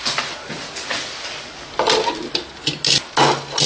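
A run of light clicks and taps, then three loud short knocks in the last second.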